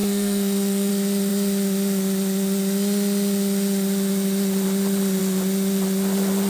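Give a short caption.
TBS Discovery quadcopter's brushless motors and propellers buzzing steadily in flight, heard from the GoPro mounted on the aircraft. The pitch shifts slightly a few times as the throttle changes.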